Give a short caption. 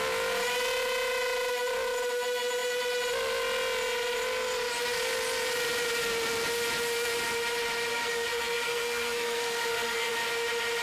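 Strider Flex 250 FPV quadcopter's brushless motors and propellers whining steadily, heard up close from its onboard camera.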